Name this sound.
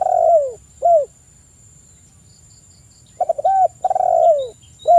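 spotted dove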